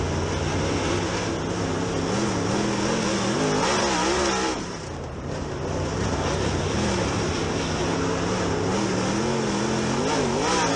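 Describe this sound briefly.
Dirt Super Late Model's V8 racing engine heard from inside the car, running hard under throttle.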